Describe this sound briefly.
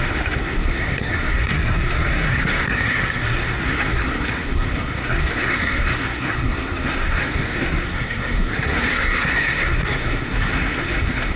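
Water washing and splashing along a sailboat's hull as it moves, with wind buffeting the microphone and a few small knocks scattered through it.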